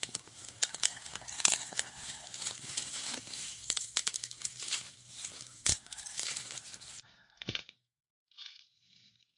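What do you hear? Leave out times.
Clear plastic packaging wrapper crumpled and crinkled by hand: a dense run of crackles and sharp snaps.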